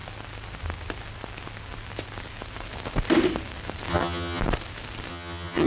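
Car doors opening and being slammed shut, about four short knocks spread over a few seconds, over the steady hiss of an old film soundtrack.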